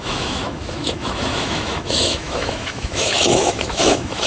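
A person slurping hot ramen noodles, several short slurps mostly in the second half.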